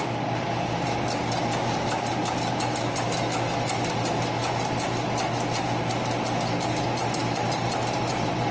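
A machine motor running steadily, a constant hum with a regular clicking over it.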